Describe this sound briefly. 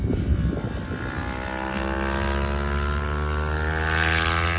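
Racing motorcycle engine heard from the trackside, its pitch climbing steadily as the bike accelerates.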